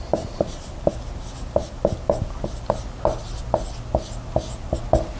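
Dry-erase marker writing on a whiteboard: a faint, uneven string of short strokes, about three a second, as letters are written out.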